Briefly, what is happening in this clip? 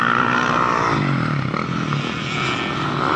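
Several motocross dirt bike engines revving up and down as they ride the track, their pitches overlapping and rising and falling, with a steady high whine underneath.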